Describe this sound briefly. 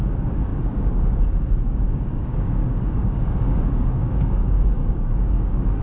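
Steady road noise of a car driving at a constant speed: an even, low tyre-and-engine rumble with no sharp events.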